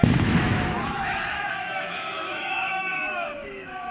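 A single loud bang about a third of half a second in, with a short ringing decay, over a group of voices shouting that carries on afterwards.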